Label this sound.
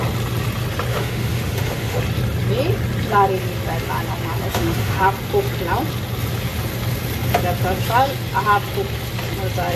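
frying pan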